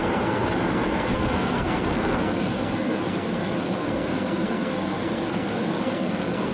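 Sliced onions and whole spices sizzling steadily in deep ghee in a steel pot, stirred with a silicone spatula. The sizzle cuts off abruptly near the end.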